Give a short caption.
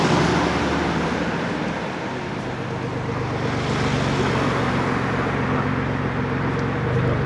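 Audi R8's V10 engine running as the car rolls past.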